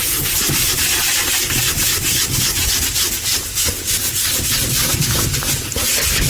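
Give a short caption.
Wet sponge scrubbing the glass door of a wood stove in rapid back-and-forth strokes, rubbing soapy residue and soot deposits off the glass.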